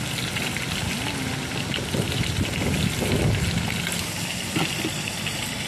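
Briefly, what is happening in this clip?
Pieces of meat frying in deep hot oil in a wok on a portable gas stove: a steady sizzle with many small crackles and pops.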